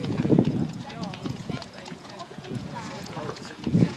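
A horse's hoofbeats on a sand arena, with people talking in the background. The thuds are strongest in the first second, then the sound drops quieter until a loud thud at the very end.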